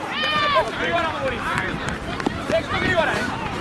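Children's high-pitched shouts and calls overlapping across the pitch, the clearest one about half a second in, with more voices calling throughout.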